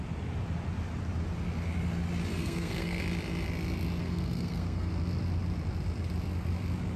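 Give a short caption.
Rush-hour city road traffic: a steady low engine rumble.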